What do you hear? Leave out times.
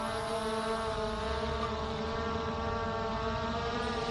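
Skydio 2 quadcopter's propellers whining in flight: a steady, multi-toned hum that grows gradually louder.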